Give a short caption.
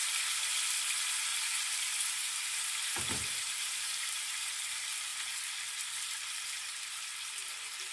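Pork and sautéed aromatics sizzling in an oiled frying pan.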